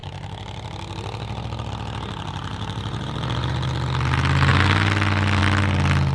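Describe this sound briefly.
Formula offroad buggy engine revving hard again and again, its pitch climbing and falling with the throttle.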